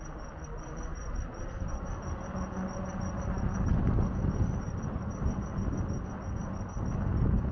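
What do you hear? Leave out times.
Riding a HITWAY BK10S folding fat-tyre e-bike: wind and tyre rumble on the microphone, with a steady high-pitched pulsing whine throughout.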